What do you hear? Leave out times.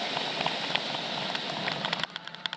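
Wind rushing over a ride camera's microphone as a Mako hyper coaster train speeds down its first drop and over the next hill, with scattered clicks and rattles.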